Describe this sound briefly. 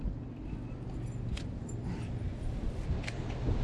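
Wind buffeting the microphone on a fishing boat, with a low steady hum underneath and scattered clicks and knocks from handling rod and reel.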